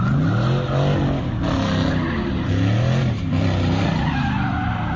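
A car doing donuts, its engine revving up and down several times while its tyres screech and skid continuously.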